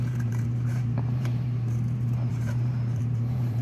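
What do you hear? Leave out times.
Scissors snipping through paper in scattered short cuts, faint beneath a steady low hum.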